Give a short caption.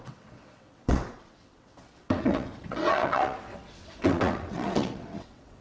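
Plastic storage bins and a refrigerator drawer being handled and set down: a string of clacks, knocks and rustles.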